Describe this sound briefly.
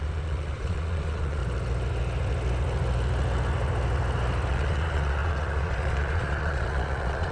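Boeing Stearman PT-13D Kaydet's Lycoming R-680 nine-cylinder radial engine and propeller running steadily at low power.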